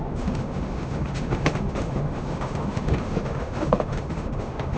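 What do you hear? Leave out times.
Handling noises from a white handbag with a hard acrylic handle: scattered light clicks, taps and rustles as it is turned and packed, over a steady low background hum.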